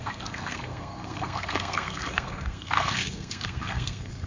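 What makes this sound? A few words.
wading water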